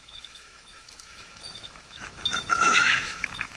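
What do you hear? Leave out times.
A hunting dog's collar bell jingling on and off as the dog moves through brush.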